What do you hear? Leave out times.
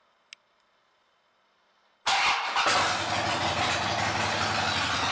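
2006 Harley-Davidson Dyna Street Bob's Twin Cam 88 V-twin with Vance & Hines pipes being started. A faint steady whine and a click come after the ignition is switched on.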